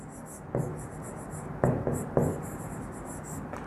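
Chalk writing on a greenboard: faint scratching strokes with a few light taps as letters are written.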